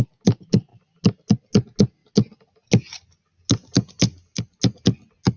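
Sharp, short taps of a stylus on a touchscreen as handwriting strokes are made. They come about three a second, with a brief pause past the middle.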